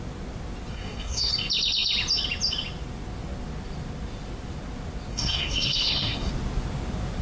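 House wren singing: two short songs of fast trilled high notes, one about one and a half seconds in and a second, quieter one about five and a half seconds in.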